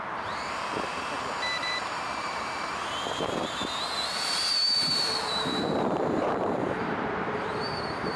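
Syma X5C toy quadcopter's small electric motors and propellers spinning up, a thin whine rising in pitch to a peak about four and a half seconds in, then falling away about a second later.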